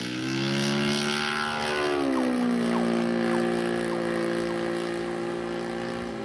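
Radio-controlled aerobatic model plane's YS 140 four-stroke glow engine and propeller running in flight. The engine note rises, then drops about two seconds in and holds steady.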